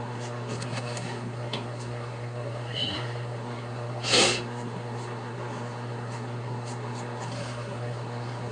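Sanjoki alcohol marker stroking over colouring-book paper in soft, faint rubs, over a steady low hum. A short, sharp sniff about four seconds in is the loudest sound.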